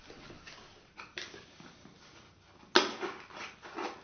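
Cardboard packaging being handled: the flap of a thin outer carton is opened and a stiff inner cardboard box is slid out, with short rustles and scrapes. A sudden sharp crack about three seconds in is the loudest sound.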